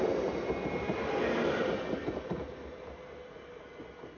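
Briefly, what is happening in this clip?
Siemens Desiro electric multiple unit passing close by.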